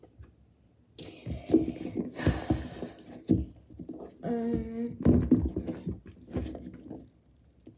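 Wet plastic pencil box handled in a sink: rubbing, clicks and knocks as fingers pull at its lid, with one short squeak about four seconds in.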